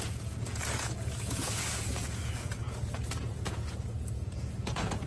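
Plastic grape-packing bags crinkling and rustling as they are opened and handled, with scattered small clicks over a steady low rumble. A single sharp knock comes near the end.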